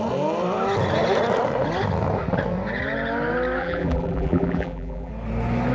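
Two cars launching from a drag-racing start line, engines revving hard and climbing in pitch through several gear changes, with tyre squeal. The sound dips about four and a half seconds in, then another engine tone rises steadily.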